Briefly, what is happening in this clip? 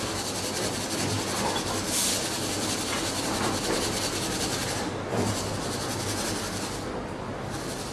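Hot oil and freshly fried garlic sizzling in a strainer shaken over a pan, a steady hiss that gradually dies away as the garlic cools.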